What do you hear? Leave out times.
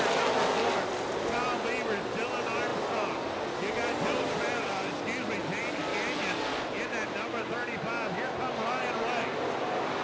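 Several dirt-track stock cars racing on a clay oval, their engines a continuous loud mix. Pitch glides up and down and the loudness swells and fades as cars pass and work through the corners.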